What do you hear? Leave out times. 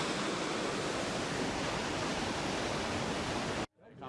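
Artificial surf-pool wave breaking.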